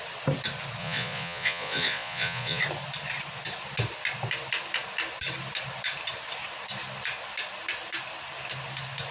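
A metal spoon clinking repeatedly against a ceramic bowl while stirring and mashing soft cereal mash, in sharp irregular taps of about three a second.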